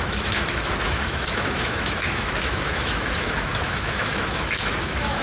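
Steady rain falling on wet concrete and puddles, with scattered sharper drips landing close by, the loudest about four and a half seconds in.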